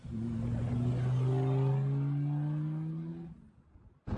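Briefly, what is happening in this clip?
Engine-swapped Land Rover Discovery's Mercedes OM606 straight-six turbo-diesel accelerating hard, its note climbing in pitch through each gear and dropping at every shift, over several hard runs that cut off abruptly between them.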